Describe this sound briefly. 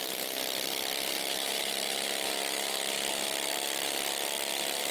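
Small garden tractor engine running hard at high, steady revs under load as it pulls a weight-transfer sled.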